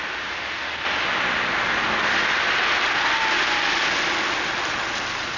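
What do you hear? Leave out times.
A small hatchback pulling up on the road shoulder.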